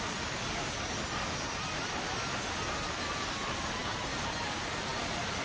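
A loud, steady wall of distorted noise from a huge outdoor DJ sound system overloading the recording, with no beat or tune made out.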